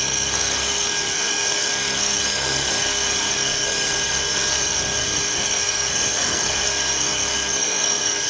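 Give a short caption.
Align T-Rex 600 ESP electric RC helicopter in flight, heard from a camera on its frame: a steady high whine from the motor and drive gears over the rotor's hum.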